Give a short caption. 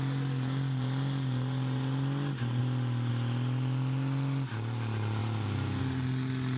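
John Deere farm tractors' diesel engines running hard at full load while pulling a weight sled, a loud steady drone with black-smoke-heavy lugging.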